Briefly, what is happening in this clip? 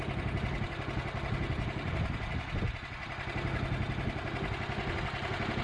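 Honda GX340 single-cylinder engine in a utility golf cart running steadily.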